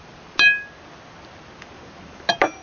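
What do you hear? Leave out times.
Eating at a table: a fork clinks several times on a glass plate, some clinks ringing briefly.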